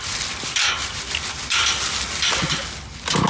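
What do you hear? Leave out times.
Footsteps crunching through dry leaves and grass.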